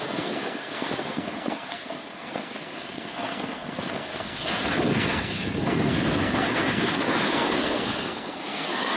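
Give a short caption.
Snowboard and ski edges sliding and scraping over packed snow, mixed with wind rushing on the microphone.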